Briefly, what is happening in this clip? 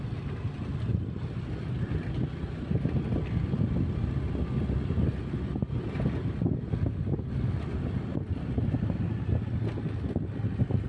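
Uneven low rumble of wind buffeting the microphone outdoors, with a fainter steady background hiss.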